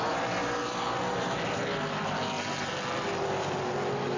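A pack of Late Model stock cars racing, many engines running together as a loud, steady blend of overlapping engine notes.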